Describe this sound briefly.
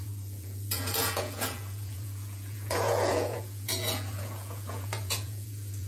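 Slotted metal spoon clinking and scraping against a metal pan as almonds are stirred in hot ghee, with sharp irregular clinks over a low sizzle of frying.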